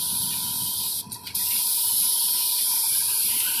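Compressed-air paint spray gun with a gravity-feed cup hissing steadily as it sprays the gloss coat onto a van's side panel. It cuts out for a moment a little after a second in as the trigger is let off, then resumes.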